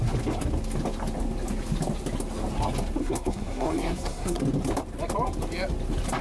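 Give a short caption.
Steady wind and water noise around a small open aluminium boat on choppy water, with scattered knocks and clicks throughout.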